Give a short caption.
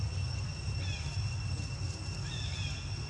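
Outdoor background noise: a steady low rumble under a constant high-pitched whine.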